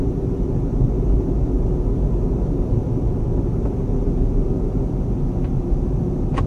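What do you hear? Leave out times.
Car driving on a road, heard from inside the cabin.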